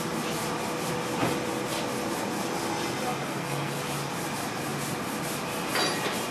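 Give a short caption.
Steady rubbing and handling noise as the rubber seal is worked along the bare windshield frame, with a faint regular flutter.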